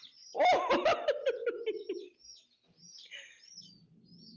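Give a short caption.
Chicks peeping over and over in short, high, downward chirps.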